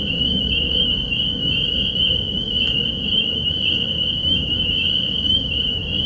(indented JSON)
{
  "title": "Jet Flies Over Kejimkujik National Park Nova Scotia",
  "latitude": "44.41",
  "longitude": "-65.25",
  "altitude": "100",
  "timezone": "Europe/Berlin"
}